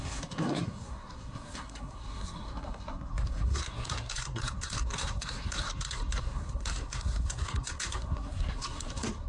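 Rapid, irregular relay clicking from an HF transceiver's antenna tuning as a newly switched-in Rybakov antenna is matched, several clicks a second from about three seconds in, over a low rumble.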